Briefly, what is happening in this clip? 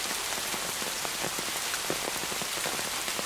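Heavy rain falling steadily, drops striking a tarp shelter and the surrounding forest in a dense, unbroken hiss with fine ticks of individual drops.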